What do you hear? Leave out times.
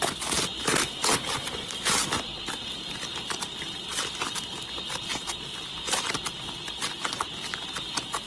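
Thick beige slime being stretched, folded and pulled apart by hand, giving soft crackling and tearing sounds in quick irregular runs, over a faint steady hiss.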